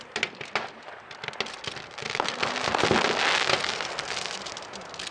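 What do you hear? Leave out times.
About 20 kg of category IV fireworks going off inside a car's cargo area.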